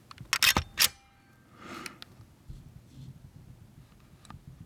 Sound effects > Other mechanisms, engines, machines
Glock17 Trigger
Contact with and pulling of a Glock 17's trigger. GLOCK 17 TRIGGER
Firearm, Gun, Pistol, Weapon